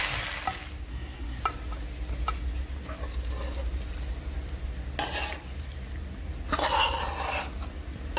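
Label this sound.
spatula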